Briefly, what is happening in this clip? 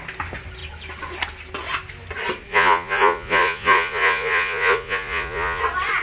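Meat cleaver chopping raw duck meat on a round wooden chopping block.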